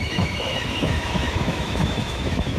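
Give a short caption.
Regional passenger train running slowly into a station, heard from the train itself: a steady low rumble of wheels on rail with scattered clicks over joints and points.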